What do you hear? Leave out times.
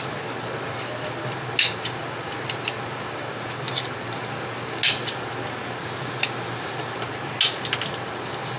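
Small plastic and metal parts of a laptop cooling fan and its housing clicking and tapping against each other and against a hand tool as the fan is handled and fitted.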